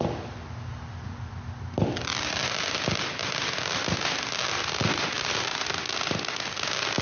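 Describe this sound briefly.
A Black Cat Fireworks Fiesta 96-shot consumer cake firing.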